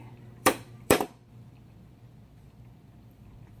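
Two sharp metal-on-metal hammer strikes, about half a second apart, from a ball-peen hammer tapping a twisted tool-steel bar on the bench vise to straighten a slight wave out of it.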